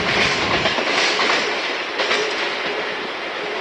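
Container freight train's wagons rolling over the rail joints with a clickety-clack, fading as the end of the train draws away.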